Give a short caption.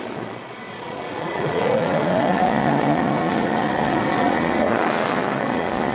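Factory machine's motor spinning up with a rising whine that levels off and holds steady.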